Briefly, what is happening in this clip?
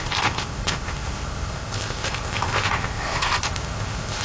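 Plastic clicks and snaps of a Dell Vostro 1500 laptop's palmrest (the upper case half) being unclipped and lifted off the base. They come as scattered sharp clicks.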